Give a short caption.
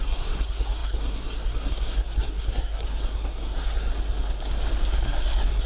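N-scale model train running past on the track: its small motor and wheels make a steady mechanical whirr with rapid light clicking, over a constant low hum.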